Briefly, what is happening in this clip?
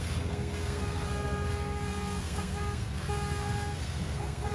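Motorboat underway: a steady low rumble of the boat and rushing, splashing water, with wind buffeting the microphone.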